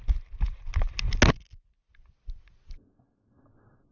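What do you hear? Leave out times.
GoPro Hero 4 Silver harnessed to a running border collie, knocked and jostled.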